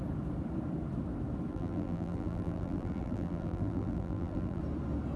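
Jet airliner cabin noise in cruise: a steady, loud, low roar of the engines and airflow heard from a window seat inside the cabin.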